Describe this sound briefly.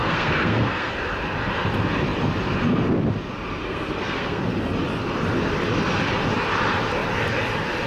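Twin jet engines of an Airbus A320 airliner on its landing roll: a loud, swelling roar, typical of reverse thrust, for the first part.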